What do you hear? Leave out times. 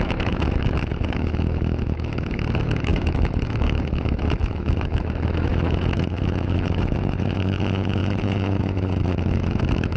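Briggs & Stratton LO206 single-cylinder four-stroke kart engine running at racing speed, its revs rising and falling as the kart goes through the corners.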